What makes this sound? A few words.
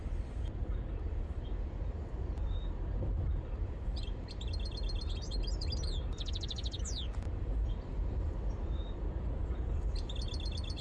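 goldfinch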